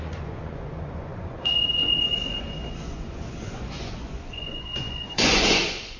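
Funicular door warning tone: a steady high beep sounds twice, each about a second long, then the car's sliding doors shut with a loud sudden rush about five seconds in, over a steady low hum.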